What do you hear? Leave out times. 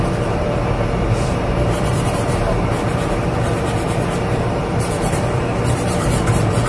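Graphite pencil shading on drawing paper: a steady run of quick back-and-forth strokes scratching on the sheet, over a low steady hum.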